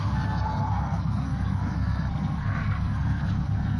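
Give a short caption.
Crows cawing now and then over a steady low outdoor rumble.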